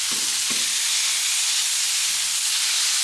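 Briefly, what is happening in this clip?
Ground-beef smash-burger patty sizzling loudly on a hot Traeger Flatrock flat-top griddle as a cast-iron burger press holds it flat.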